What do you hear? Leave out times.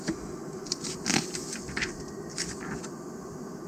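Magazine pages being handled and turned: a few short papery rustles and crinkles scattered through.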